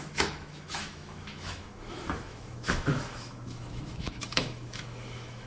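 Clicks and knocks from a bathroom medicine cabinet as its mirrored door is handled, opened and shut, a series of sharp knocks over several seconds. A low steady hum sits underneath.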